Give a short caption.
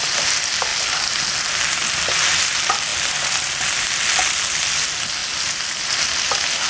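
Spiced potatoes frying in coconut oil in a skillet while being stirred with a wooden spatula: a steady high sizzle with scattered light clicks and scrapes against the pan.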